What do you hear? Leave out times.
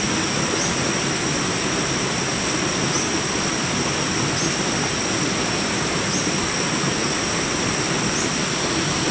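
Jungle ambience track: steady insect trilling over the rush of small rapids.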